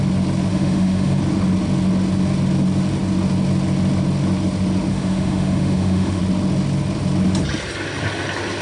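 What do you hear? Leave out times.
Miele Novotronic W715 front-loading washing machine humming steadily during a rinse.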